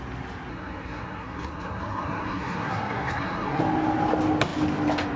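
Vehicle noise that swells and then eases, with a steady drone in the louder part and a sharp click near the end.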